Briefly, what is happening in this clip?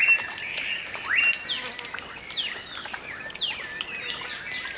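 Birds chirping and calling, many short overlapping calls, some falling in pitch, going on throughout.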